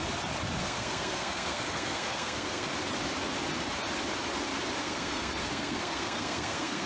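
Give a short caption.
Fast-flowing river rushing over rapids: a steady water noise.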